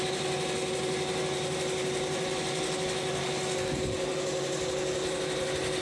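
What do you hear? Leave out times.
Two-head computerized embroidery machine running steadily, its needles stitching at an even pace over a constant hum.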